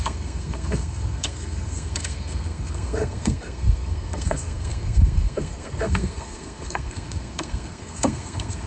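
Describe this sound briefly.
Scattered small metallic clicks and ticks of a screwdriver tightening a jubilee clip (worm-drive hose clamp) on a power steering hose, with a few dull low rumbles.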